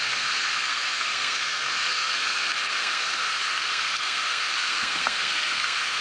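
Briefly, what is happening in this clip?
Heavy storm rain pouring down, a steady unbroken hiss.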